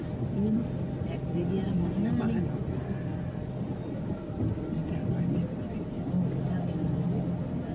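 Busy street-market ambience: scattered voices of passers-by over the steady hum of a vehicle engine running nearby.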